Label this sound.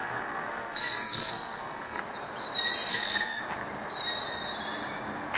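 background noise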